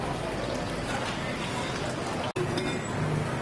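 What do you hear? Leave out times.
Food-stall kitchen clatter: repeated sharp knocks of utensils over a steady background din.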